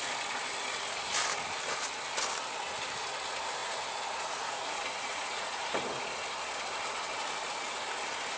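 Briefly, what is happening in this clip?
Water from a garden hose running steadily into a bin of water, with a few handling clicks.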